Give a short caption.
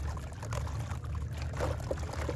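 Sand-cement slab crumbled by hand into a tub of water: gritty chunks and sand falling and splashing into the water, with many small sharp cracks and crunches, over a steady low rumble.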